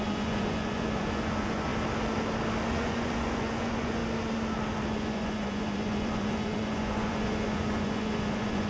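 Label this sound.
model aircraft motor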